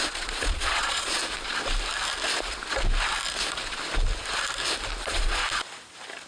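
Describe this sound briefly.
Hand auger boring into a frozen log: irregular crunching and creaking as the spiral bit cuts the wood, with uneven low knocks.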